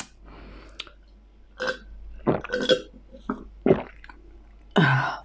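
A person burping loudly about five seconds in, after a string of short mouth and eating noises.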